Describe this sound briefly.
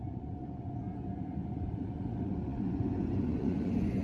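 Express passenger train hauled by an electric locomotive approaching and running through the station at speed.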